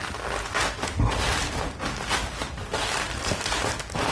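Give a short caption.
Plastic wrapping and bubble wrap on a parcel rustling and crinkling as they are handled and pulled open by hand: a run of small, irregular crackles.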